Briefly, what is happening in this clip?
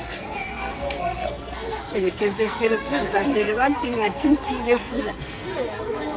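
Speech only: a woman talking without pause, in words the recogniser did not transcribe.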